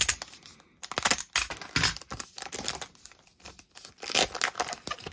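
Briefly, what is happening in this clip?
Trading-card pack's foil wrapper being torn open and crinkled by hands in nitrile gloves.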